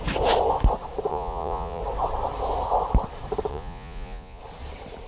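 Handling noise as a bin is tilted and lowered by hand: a low rustling rumble with two light knocks, about a half and three seconds in.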